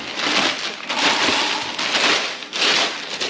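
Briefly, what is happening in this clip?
Clear plastic bag and bubble wrap crinkling and rustling in repeated bursts as they are pulled and bunched off a packaged bike.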